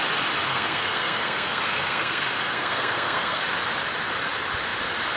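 Teerathgarh waterfall pouring down a stepped rock face: a steady rush of falling water.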